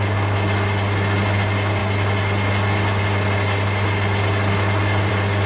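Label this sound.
lathe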